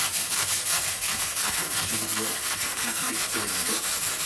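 Long kitchen knife sawing back and forth through a thick bundle of fresh lemongrass stalks on a plastic cutting board: a quick, even scraping at about five strokes a second.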